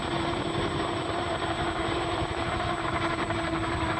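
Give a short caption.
Helicopter running with a steady whine over rotor and engine noise as it banks steeply and goes down in a crash.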